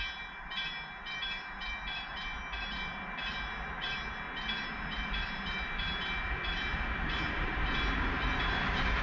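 Level crossing warning bell ringing in quick, even strokes, about two to three a second, fading out near the end. Under it a broad rumble grows steadily louder toward the end.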